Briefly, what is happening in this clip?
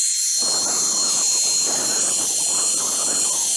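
Handheld electric paint sprayer running, a steady high whine under the hiss of air and atomised paint. The whine sags or cuts out briefly a few times.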